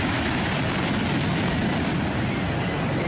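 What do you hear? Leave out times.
Steady, loud roar of rough surf washing over a pebble beach.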